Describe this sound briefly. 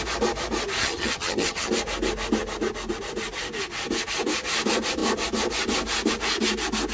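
Abrasive paper rubbed by hand over the bare wooden body of an unvarnished viola.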